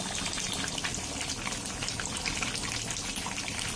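Chicken and potato curry simmering in an aluminium kadai: the sauce bubbling with many small pops over a steady hiss.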